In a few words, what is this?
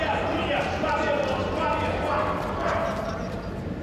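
voices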